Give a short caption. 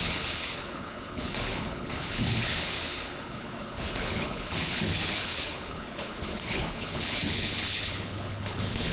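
Vertical form-fill-seal pouch packing machine running through its cycle.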